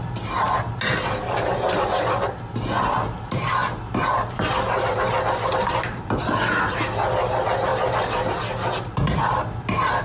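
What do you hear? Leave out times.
A wooden spoon stirring thick cheese sauce in a stainless steel saucepan, scraping and tapping irregularly against the pan, over a faint steady low hum.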